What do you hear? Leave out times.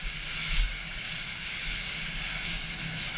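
Downhill mountain bike ridden fast: wind rushing over a helmet-mounted camera and tyres rolling over dirt and gravel, with scattered knocks and rattles from the bike over bumps.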